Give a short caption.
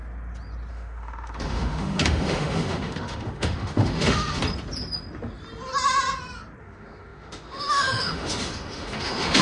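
Goat kids bleating several times in high, wavering calls, while an overhead garage door is rattled and lifted open.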